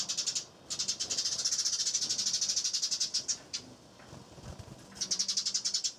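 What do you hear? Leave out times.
Eurasian tree sparrows chirping busily.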